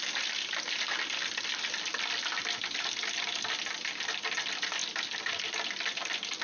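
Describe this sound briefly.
Battered red pepper slices deep-frying in a pot of hot oil: a steady, dense crackling sizzle of many fine pops.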